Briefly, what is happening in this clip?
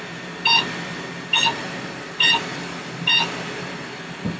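Secret RF microneedling machine beeping as its handpiece fires at each spot on the skin.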